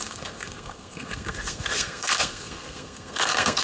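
A superglued wooden piece being pried off the back of an epoxy-coated panel: two short bursts of cracking and crackling, about two seconds in and again shortly before the end, as the glue joint gives way.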